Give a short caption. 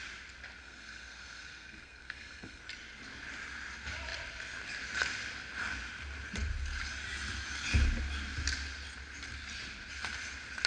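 Ice hockey play at close range.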